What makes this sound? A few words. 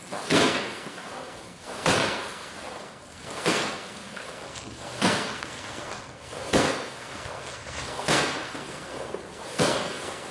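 knock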